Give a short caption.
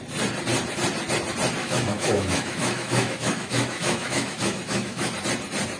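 Raw carrot being grated on a metal box grater.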